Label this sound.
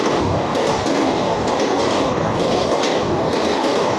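train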